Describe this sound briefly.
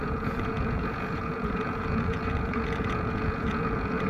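A vehicle running steadily, with an even low rumble and a constant drone that does not rise or fall.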